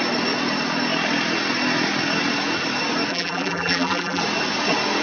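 A steady, even hiss of outdoor background noise, with a few thin, unchanging high tones running through it.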